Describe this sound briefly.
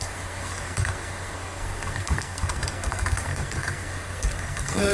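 Typing on a computer keyboard: irregular runs of key clicks over a low steady hum.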